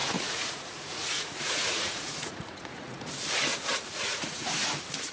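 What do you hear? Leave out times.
A garden hose spray nozzle spraying water hard onto a rain suit: a loud, steady hiss and splatter that surges and dips briefly a few times as the spray moves.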